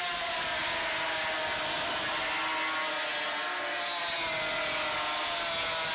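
A pack of racing snowmobiles running flat out as they pass close by, several engine notes overlapping and sliding slowly down in pitch as they go past.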